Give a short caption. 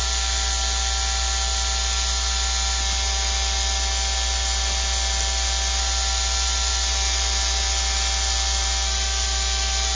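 Steady low electrical hum with hiss and a few faint steady tones, unchanging throughout.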